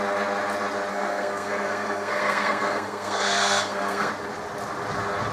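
Electric motor on a Holbrook B9 lathe running with a steady hum and many overtones, driving the lathe through a slipping belt. It is noisy, partly electrical hum and partly vibration, and swells with a brighter hiss twice in the middle.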